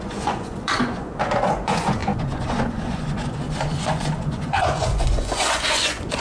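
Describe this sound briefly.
Paper water cartons being cut open and pulled apart by hand.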